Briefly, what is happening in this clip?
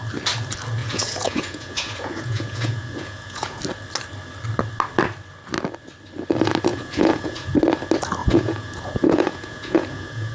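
Red slate blocks being chewed right at a microphone held to the lips: sharp, irregular crunches of the hard pieces breaking between the teeth, with softer grinding in between. A faint steady high whine runs underneath.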